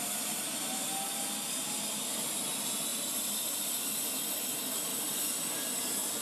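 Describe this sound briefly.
Eurocopter EC135 twin-turbine helicopter engine starting.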